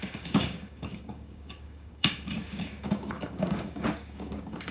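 Die-cast toy monster trucks clicking and clattering against one another and a plastic storage bin as they are handled: a run of light, irregular knocks, the loudest a little past two seconds in.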